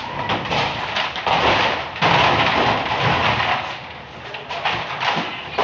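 Blue plastic water jugs being handled and stacked in a truck's cargo box: repeated knocks, thumps and scrapes of plastic containers against each other and the truck floor.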